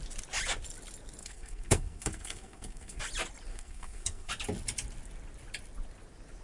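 Wind rumbling on the microphone, with a run of irregular sharp knocks and clicks, the loudest about two seconds in, as small sand eels are unhooked from a sabiki rig with crushed barbs and drop off into a bucket on a small boat.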